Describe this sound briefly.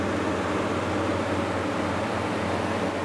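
Engines of heavy SMV transport tractor units running with a steady low drone as they drive slowly past in a convoy.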